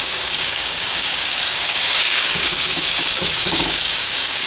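Seasoned chicken breasts frying in oil in a large skillet: a steady high sizzle, a little louder in the middle as the pieces are turned, with a short click near the end.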